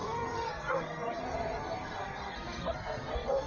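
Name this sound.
animal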